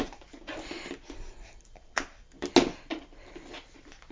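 Fingertips tapping and rubbing on a glass screen protector, pressing it down onto a phone screen to get it to stick: a string of irregular light taps and scuffs.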